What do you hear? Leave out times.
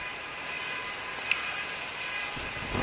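City street traffic noise: a steady mechanical hum holding several steady tones.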